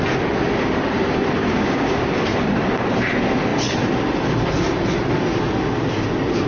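Steady air-conditioning rumble with a few faint scattered clicks.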